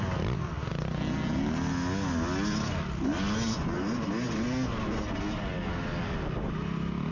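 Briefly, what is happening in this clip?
Yamaha motocross bike engine heard from onboard while riding a dirt track, its pitch rising and falling again and again as the throttle is worked.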